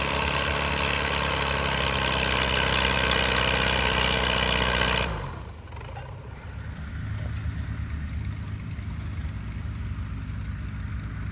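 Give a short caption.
An antique Farmall tractor's engine running steadily at low speed.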